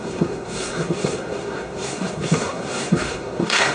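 Sweet bun dough being kneaded by hand on a floured tile counter: soft, irregular thumps and rubbing as it is pressed and folded, with a short, louder hiss near the end.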